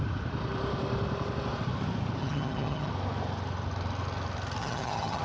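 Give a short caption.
Motor scooter running steadily on the move, its engine mixed with road and traffic noise heard from the pillion seat.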